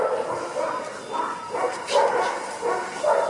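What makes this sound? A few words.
dog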